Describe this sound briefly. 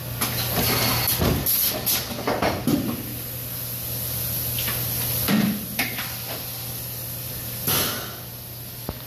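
Thermoforming machine under power.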